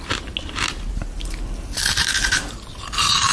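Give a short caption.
Coloured ice being bitten and chewed, with irregular crunching and crackling.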